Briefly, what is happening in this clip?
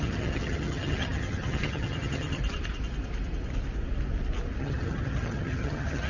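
Low, steady rumble of city street traffic.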